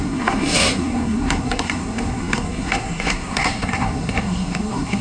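Scattered light metallic clicks and taps as the steel arbor bolt and flange washer of a Makita miter saw are threaded onto the blade spindle by hand, over a steady low hum.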